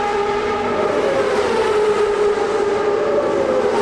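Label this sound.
race car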